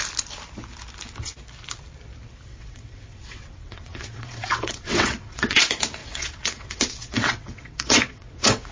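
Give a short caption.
Hands squishing and kneading slime loaded with small cubes and beads, giving irregular crackling and crunchy squelches.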